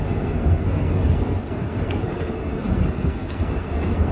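Low rumble of city street traffic, with a few faint clicks around the middle.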